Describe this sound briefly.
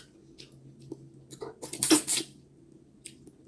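Close-up eating sounds: whole shrimp shells cracked and peeled by hand, and chewing. Scattered short crackles and clicks.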